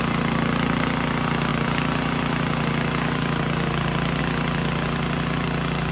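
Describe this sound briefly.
Gas-engine snowblower running steadily under load while its auger and impeller throw snow out of the chute.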